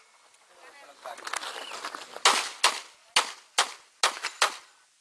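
Pistol fired six times in a quick string, about half a second apart, starting about two seconds in.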